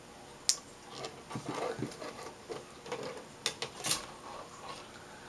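Thin metal LED backlight strips being handled on an LCD panel's sheet-metal back: soft scraping with a few sharp clicks, the loudest about four seconds in.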